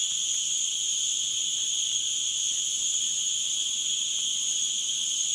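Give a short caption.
Steady, unbroken chorus of tropical forest insects, a high continuous drone in several pitches at once.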